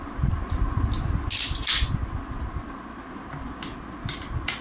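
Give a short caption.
Utility knife blade scraping and clicking on the laptop's plastic bottom panel as a small hole is cut.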